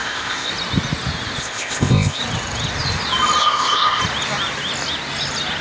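Caged bullfinch singing: repeated short, high, sweeping chirps, with a quick run of them about halfway through.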